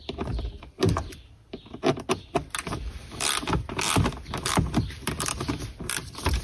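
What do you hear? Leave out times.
Hand ratchet with a Torx bit clicking in short bursts as it is swung back and forth, loosening a Torx screw.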